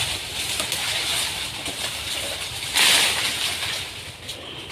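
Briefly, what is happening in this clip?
Rustling and crunching of dry palm fronds and stalks as people push through dense swamp vegetation on foot.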